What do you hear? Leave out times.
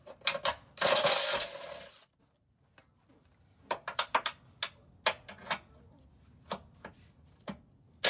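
Cordless impact driver with a socket running in several short rattling bursts, loosening the 18 mm bolts that hold a Jeep's gas tank skid plate to the frame.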